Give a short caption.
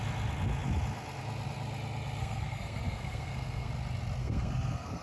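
Diesel engine of a John Deere tractor running steadily as it pulls a trailer loaded with round bales.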